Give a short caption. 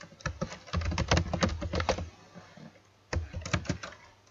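Typing on a computer keyboard.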